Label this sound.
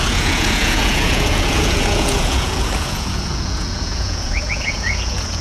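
jeep and bird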